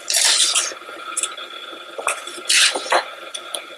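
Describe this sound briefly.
Pages of a thick hardcover photo book turned by hand.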